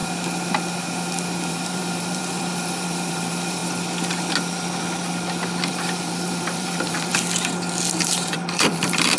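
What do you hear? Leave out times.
Scallion pancake frying in oil in a nonstick pan.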